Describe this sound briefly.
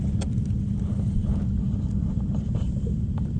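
Bow-mounted electric trolling motor running with a steady low hum, with scattered light clicks over it.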